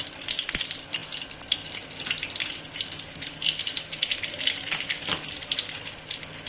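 Hot ghee sizzling in a small tadka pan, a dense crackle of many tiny pops. It grows busier about two seconds in, when asafoetida (hing) goes into the ghee.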